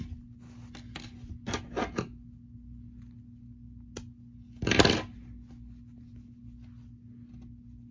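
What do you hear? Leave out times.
Hands handling craft materials on a table.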